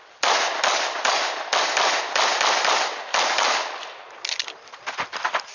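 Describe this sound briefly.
Handgun fired in rapid strings of shots, with short pauses between strings as the shooter moves between positions, and the reports echoing around the range berms.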